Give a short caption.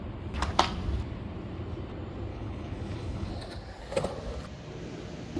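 A few sharp knocks of things set down on a plastic mat.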